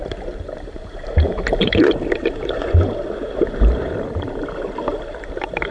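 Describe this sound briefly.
Muffled underwater gurgling and bubbling of a swimmer moving through seawater, heard from a submerged action camera, with a few short low thumps.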